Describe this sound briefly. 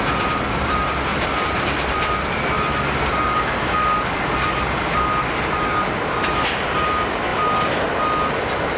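A ground-service vehicle's reversing alarm beeping over and over in a high tone, over steady jet engine noise on the airport apron.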